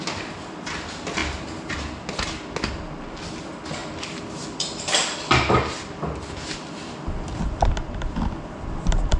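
Scattered light clicks and knocks, irregularly spaced, with a low rumble joining in about halfway through.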